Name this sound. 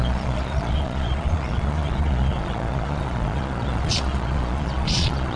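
laughingthrush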